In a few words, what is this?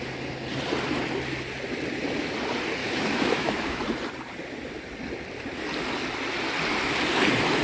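waves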